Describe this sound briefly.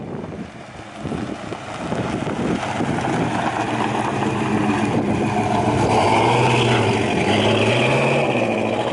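1970 Pontiac GTO's 400 cubic-inch (6.6-litre) V8 with Edelbrock intake and carb and Flowmaster exhaust, heard as the car drives past.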